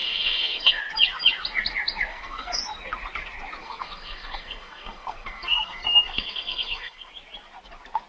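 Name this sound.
birdsong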